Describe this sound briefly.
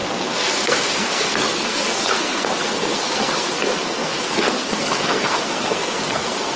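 Hot oil sizzling and crackling in a wok over a steady hiss, with scattered sharp pops.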